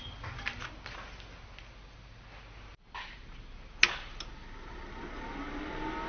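A sharp click as the ARC 200 inverter arc welder is switched on, then its cooling fan starts up, running with a hum that rises slightly in pitch and grows steadily louder. A few light clicks come before it.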